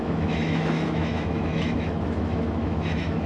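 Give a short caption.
A 1958 Deutsche Bundesbahn class E10 electric locomotive running along the line, heard from its cab: a steady hum with a few held tones, and the wheels clicking irregularly over the rail joints.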